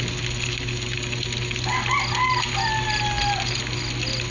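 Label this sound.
rooster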